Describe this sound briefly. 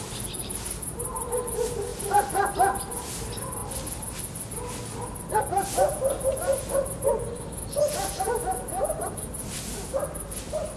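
Summer village yard ambience: insects chirping steadily, a dog barking in several short bursts, and the dry rustle of hay being tossed with a pitchfork.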